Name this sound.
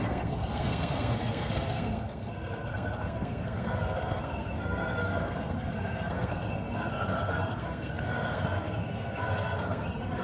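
miniature train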